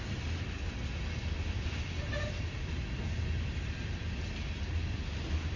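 Empty aluminum coal hopper cars of a freight train rolling past on the rails: a steady low rumble of wheels on track.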